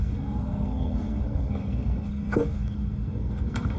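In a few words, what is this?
opossum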